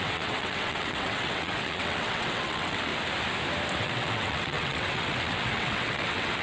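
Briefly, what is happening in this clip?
Steady rain falling on leafy hedges and a wet path: an even hiss with scattered sharper drop ticks.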